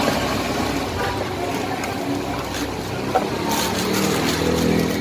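Steady traffic noise with a vehicle engine that swells and rises in pitch from about two-thirds of the way in. Near the end there is brief crinkling of a thin plastic bag.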